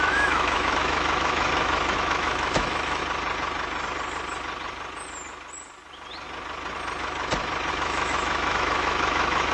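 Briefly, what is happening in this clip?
Tractor engine running steadily with a low, even drone.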